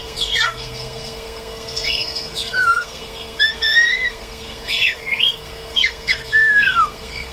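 African grey parrot whistling and squawking: a string of short sliding whistles, some falling steeply and some rising, with a longer falling whistle near the end. A faint steady hum runs underneath.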